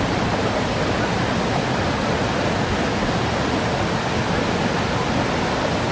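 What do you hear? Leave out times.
Steady rush of water from small waterfall cascades pouring over limestone ledges into pools.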